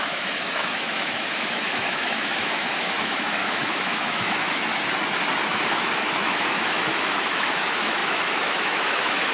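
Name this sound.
aquarium water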